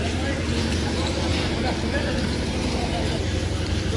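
Wind buffeting a phone microphone: a steady low rumble with faint voices in the background.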